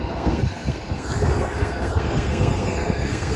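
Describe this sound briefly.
Wind buffeting a handheld camera's microphone, a rough, uneven low rumble.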